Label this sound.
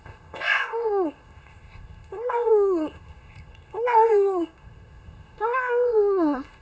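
cat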